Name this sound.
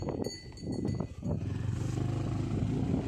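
cowbell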